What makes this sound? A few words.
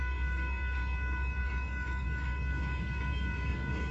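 crossing bell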